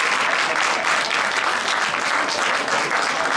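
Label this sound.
applause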